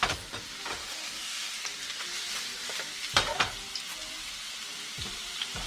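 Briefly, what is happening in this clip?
Mushrooms searing in hot oil in a nonstick skillet: a steady sizzle. A few sharp clicks come as more mushrooms are set into the pan.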